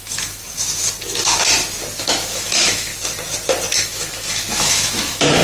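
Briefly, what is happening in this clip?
A sock being stretched over the cut end of a plastic bottle by hand.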